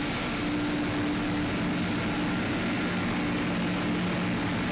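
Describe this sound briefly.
Machinery of a PE film washing and recycling line running: a loud, steady din with a constant low hum.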